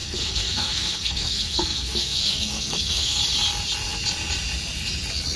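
Cicadas in the park trees buzzing in a steady, hissy chorus, pulsing slightly.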